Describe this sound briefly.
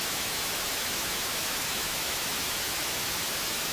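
KARI 75-tonne-class kerosene–liquid-oxygen rocket engine firing in a hot-fire test.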